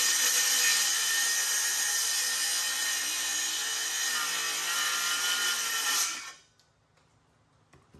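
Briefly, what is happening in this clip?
Circular saw ripping lengthwise through a live-edge wooden slab, the motor running steadily under load with the hiss of the blade in the wood.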